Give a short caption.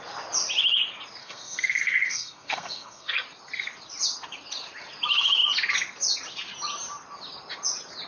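Forest birds chirping and calling in many short, separate notes, a few of them louder.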